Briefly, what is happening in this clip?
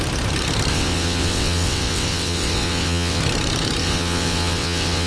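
Lycoming IO-320 four-cylinder air-cooled aircraft engine with its propeller, running steadily at low idle on its first run after a rebuild.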